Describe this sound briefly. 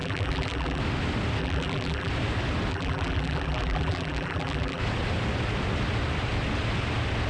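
Light single-engine floatplane in steady cruise: a constant low propeller-engine drone under heavy wind rush on a microphone mounted outside on the wing.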